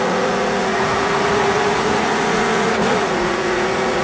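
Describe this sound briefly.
Westfield sports racing car's engine heard from the open cockpit, accelerating hard with two quick upshifts, each a short drop in pitch before it climbs again.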